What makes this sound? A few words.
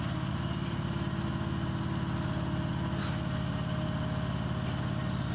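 train motor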